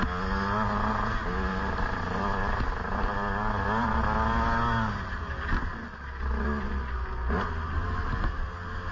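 KTM 150 SX two-stroke single-cylinder dirt bike engine revving under the rider, its pitch rising and falling with the throttle. The throttle closes briefly about halfway through, the engine dropping back, then it revs up again.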